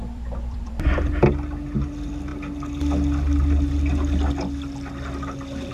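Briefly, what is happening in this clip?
River water splashing and washing along a fishing boat's hull close to the microphone, over a steady low motor hum, with a few knocks against the boat.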